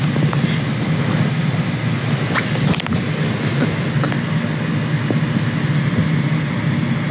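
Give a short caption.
Steady low rumble and hiss of a vehicle cabin.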